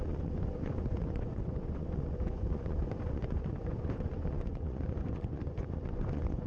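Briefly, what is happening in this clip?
Steady wind rush buffeting the camera microphone on a road bike riding at about 50 km/h, with road rumble underneath.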